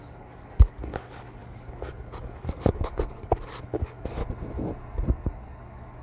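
Scattered clicks and knocks, the loudest about half a second in, over a steady low hum: handling noise from the phone filming the screen.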